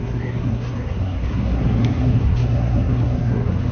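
Steady low mechanical hum with a faint constant tone above it, with a few faint ticks.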